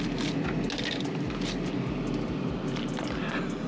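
Ice cubes clattering and cracking as they are grabbed from a freezer and piled onto metal parts to chill them. A few sharp clicks sound over a steady rushing background noise.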